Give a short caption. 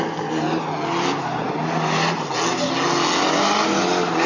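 Drift cars sliding around a tight course: engines revving up and down repeatedly over the steady hiss and squeal of spinning tyres.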